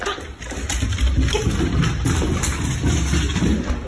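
Low rumbling handling noise with irregular knocks and clicks, like footsteps and movement on wooden floorboards. It stops abruptly at the end.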